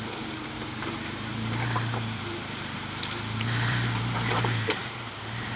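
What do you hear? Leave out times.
A Jeep's engine crawling over rocks, heard from some distance: a steady low rumble that is throttled up in three short swells as the Jeep works its wheels up the ledge.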